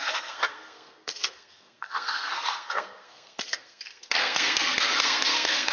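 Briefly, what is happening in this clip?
Steel plastering trowel scraping across fresh decorative plaster on a wall: three short strokes.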